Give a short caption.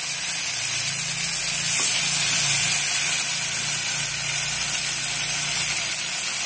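Chili spice paste sizzling in a wok while a spatula stirs and scrapes it around the pan.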